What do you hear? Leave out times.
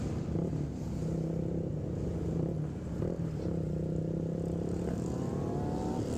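Motorcycle engine running steadily as the bike rides along in a pack, with other dirt bikes, ATVs and sport bikes around it rising and falling in pitch as they rev.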